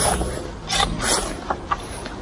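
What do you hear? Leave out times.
Close handling noise from a landing net being worked by hand: scrapes and rustles of the mesh and clothing, with a few small clicks.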